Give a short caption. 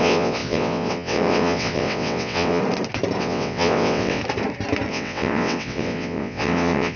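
Hand-pumped piston bellows blowing air into a charcoal forge, with a rough steady rhythm of airy pushes, and the burning charcoal crackling throughout.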